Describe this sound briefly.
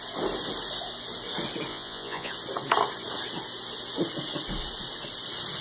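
Steady hiss.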